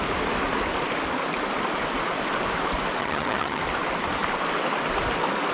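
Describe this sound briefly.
River water rushing steadily over rocks, a continuous even hiss and gurgle.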